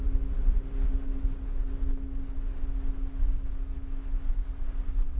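Wind buffeting the microphone with a heavy low rumble, over surf breaking on the shore, with a steady low hum underneath.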